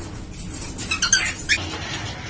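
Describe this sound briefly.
Pet cockatiels: faint scattered clicks and scratches.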